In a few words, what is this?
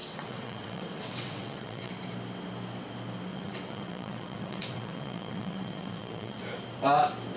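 engine starter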